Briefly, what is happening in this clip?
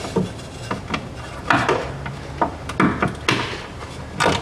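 A self-tapping roofing screw turned by hand with a Phillips screwdriver on a flexible extension, cutting into the nylon cover cap of a Haldex coupling oil filter: a run of irregular clicks and scrapes.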